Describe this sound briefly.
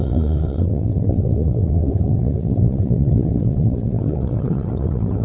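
Low, steady underwater rumble.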